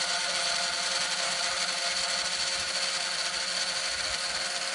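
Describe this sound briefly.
CNC router spindle running with a steady whine as its V-bit cuts through adhesive shelf tape into a painted wooden board. It carves the letters and border line of a V-carved sign.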